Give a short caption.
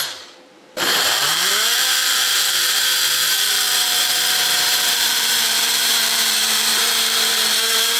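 Oscillating multi-tool running as its toothed blade cuts through aluminum tack welds: a steady buzzing whine that rises in pitch as it starts.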